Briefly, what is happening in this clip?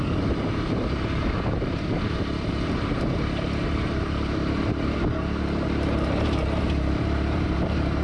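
Motorcycle engine running under way.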